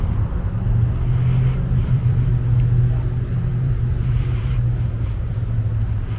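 A car engine running at low speed: a steady low rumble that grows louder about half a second in.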